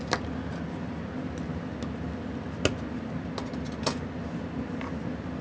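A few irregular light clicks and taps of small metal tools, such as tweezers, being handled at a watchmaker's bench, the sharpest about a third of a second, three seconds and four seconds in, over a steady low hum.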